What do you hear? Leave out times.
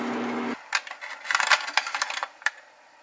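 Sweet corn sizzling in a small frying pan while a wooden spoon stirs it and clicks against the pan, over a steady low hum.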